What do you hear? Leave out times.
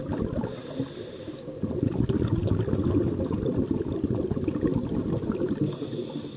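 Scuba diver breathing through a regulator, heard underwater.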